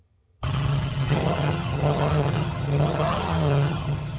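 Motorcycle engine revving in repeated blips, its pitch climbing and falling back about once a second. It cuts in suddenly about half a second in.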